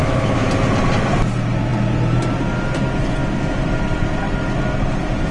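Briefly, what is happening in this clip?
Tractor engine running, heard from inside the cab.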